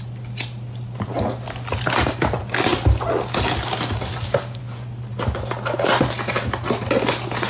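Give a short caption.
Plastic shrink-wrap being slit and torn off a Donruss basketball trading-card box, with crinkling, scratching and small clicks as the cardboard box is handled and its flaps opened.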